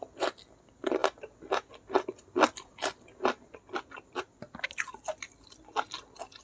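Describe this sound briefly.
Close-miked chewing and crunching of crispy smashed fried chicken (ayam geprek) eaten by hand, a rapid run of sharp crunchy bites.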